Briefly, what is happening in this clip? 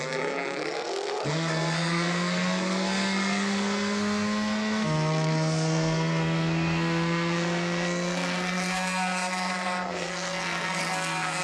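Stock car's Ford twin-cam four-cylinder engine pulling away in first gear, its pitch climbing again and again as it accelerates.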